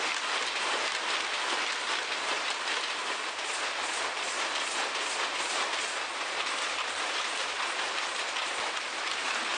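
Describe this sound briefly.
A weaving shed full of old shuttle looms running, a dense fast mechanical clatter that starts abruptly.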